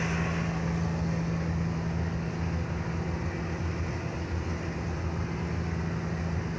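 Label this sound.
ferry engine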